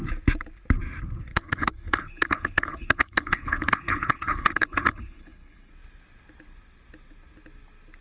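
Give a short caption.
Wind rushing over a bike-mounted action camera's microphone while cycling.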